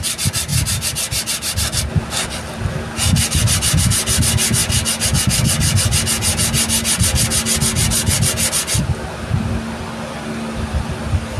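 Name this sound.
sandpaper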